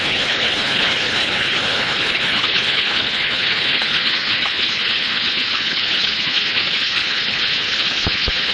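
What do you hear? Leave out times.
Waterfall: water cascading over rocks in a steady rushing hiss.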